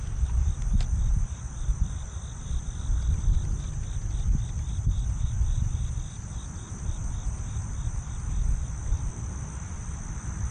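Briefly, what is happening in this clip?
Insects chirping steadily: one continuous high trill.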